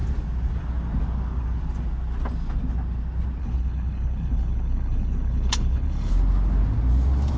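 Lorry cab interior while driving: steady low engine and road rumble, swelling for about a second some five and a half seconds in. Two short sharp clicks are heard near the end.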